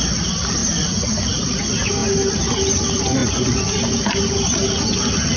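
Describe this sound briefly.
Outdoor insect chorus, a steady high buzzing like crickets, over a low rumble.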